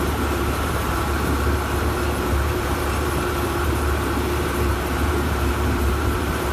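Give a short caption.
Sonalika tractor's turbocharged diesel engine running under way, with the turbo whistling over the low engine drone.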